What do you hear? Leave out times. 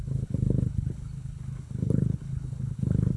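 Bengal mother cat purring steadily while her young kittens nurse.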